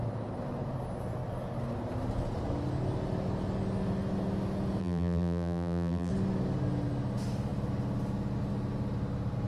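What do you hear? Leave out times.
New Flyer XDE60 Xcelsior articulated hybrid bus with a Cummins ISL9 diesel, idling while stopped.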